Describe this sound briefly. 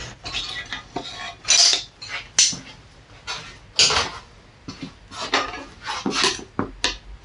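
Metal tire-changing tools clinking and clanking as they are taken off the wheel hub and handled: a scatter of sharp clinks.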